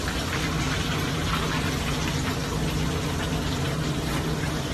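Breaded chicken breast frying in oil in a pan on a gas burner, a steady sizzle.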